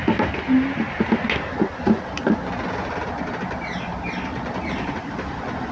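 Light clicks and knocks of a capsule coffee machine's plastic and chrome body being handled and turned over, several in quick succession in the first two and a half seconds. A few faint high descending chirps follow near the middle.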